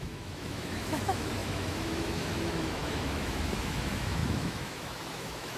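Storm wind rushing and buffeting the phone's microphone, a steady noise with a low rumble, with rain-soaked outdoor ambience under it.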